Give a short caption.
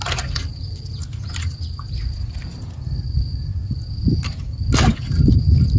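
Metal mesh strainer clinking against a steel pot as rice noodles are scooped out of water: a handful of light, sharp clinks spread through.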